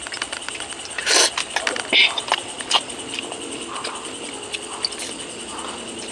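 A person eating grilled fish and rice by hand from a stainless-steel bowl, with chewing and mouth smacks. A few sharp smacks and clicks come in the first half, and softer chewing follows.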